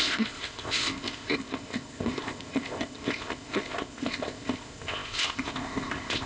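A man eating a mouthful of instant ramen noodles: chewing and sucking in the noodles, heard as faint, irregular wet mouth clicks and smacks.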